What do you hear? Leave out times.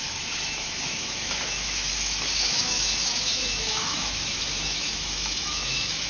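Bacon, beef and shrimp sizzling steadily on an electric grill plate.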